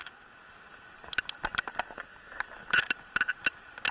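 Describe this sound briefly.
Whitewater of a river rapid rushing steadily, close up, with frequent sharp knocks and splashes as the raft sits pinned against a boulder.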